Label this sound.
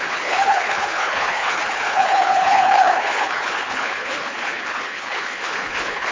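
applause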